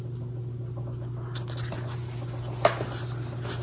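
Carving knife cutting a V-cut into a small wooden block: faint scratchy cutting strokes, with one sharp click about three seconds in, over a steady low hum.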